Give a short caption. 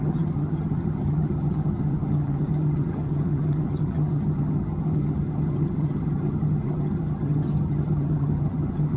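Steady, loud cabin noise of a jet airliner in cruise flight, a constant low rumble of engines and airflow heard inside the cabin.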